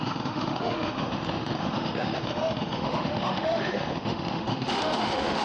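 Miniature V8 model engine running with a fast, even firing rhythm, under voices. It gets louder and brighter about four and a half seconds in.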